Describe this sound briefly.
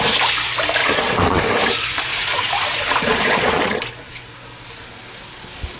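Kitchen tap running into a stainless steel sink while hands are washed under the stream, splashing unevenly.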